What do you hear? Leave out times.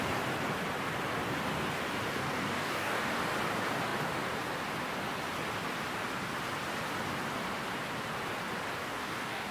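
Steady rushing of wind and water as a motorboat runs through choppy, wind-driven waves.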